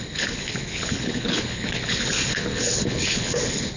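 A folded paper model rustling and crinkling as fingers press and crease its layers by hand, with scattered small clicks and taps.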